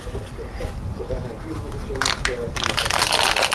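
Plastic wrapping of trading-card packs being crinkled and torn open. The crinkling starts a little past halfway as quick, irregular crackles, after a quiet first half.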